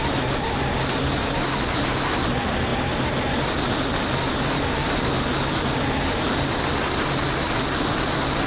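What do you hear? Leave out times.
Snowmobile running steadily along a trail.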